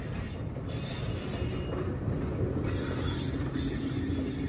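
Diesel locomotive 958 passing at close range, its engine running as it pulls a passenger train, followed by the passenger cars' wheels rolling over the rails. The sound grows a little louder about three seconds in as the cars pass closest.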